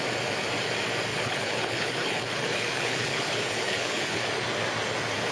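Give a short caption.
Gas blowtorch flame running with a steady hiss, held on a car body seam to melt off the lead loading.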